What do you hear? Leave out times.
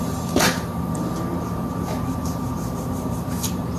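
A fillet knife slicing a small jack fillet on a plastic cutting board: faint scraping of the blade and a few sharp clicks as it meets the board.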